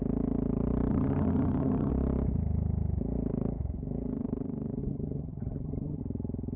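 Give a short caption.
Off-road motorcycle engine running under load on a rough dirt trail, heard from on board. The revs rise and ease off several times.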